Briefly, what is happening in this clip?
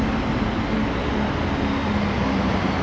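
Town-street traffic with Alexander Dennis Enviro 200 single-deck diesel buses and a van driving past.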